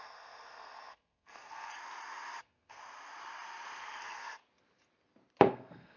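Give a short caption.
Aerosol can of brake cleaner sprayed in a rapid run of short spurts.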